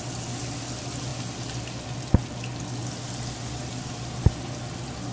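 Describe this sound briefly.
Hot oil sizzling and crackling in a wok as thin batter is poured over frying banana fritters.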